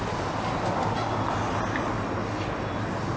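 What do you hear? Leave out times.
Steady city street noise, mostly road traffic, with no single sound standing out.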